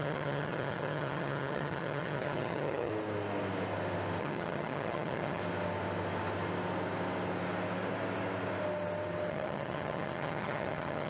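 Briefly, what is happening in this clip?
Hitachi KMC 520 BTV high-reach demolition excavator's engine and hydraulics running steadily.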